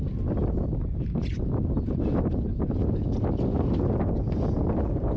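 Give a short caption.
Steady wind buffeting the microphone, a loud low rumble, with scattered light clicks over it.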